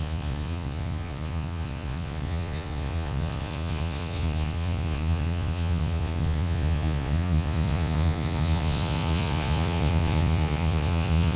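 Double-stack intermodal container train rolling past close by: a steady low rumble of steel wheels on rail, with a brighter hiss joining about halfway through.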